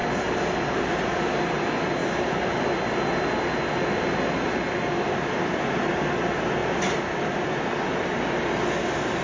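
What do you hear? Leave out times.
MARTA rapid-transit rail car standing at a station with a steady hum.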